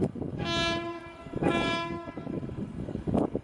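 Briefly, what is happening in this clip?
Horn of an Apolo diesel passenger railcar sounding three blasts as it approaches.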